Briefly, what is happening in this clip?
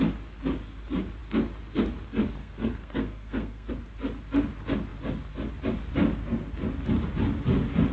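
LMS Princess Royal class steam locomotive No. 6207 pulling away under steam: a regular chuff of exhaust beats with steam hiss.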